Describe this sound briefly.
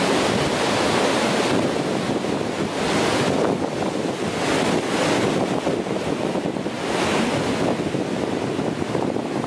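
Ocean surf: waves breaking just offshore and washing up the sand, a continuous rushing noise.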